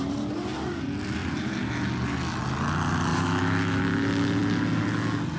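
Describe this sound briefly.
Several Ultra4 off-road race cars' engines running hard around the course, overlapping, their pitch rising and falling again and again as they accelerate, shift and back off.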